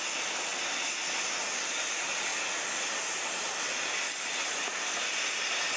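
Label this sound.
jet engine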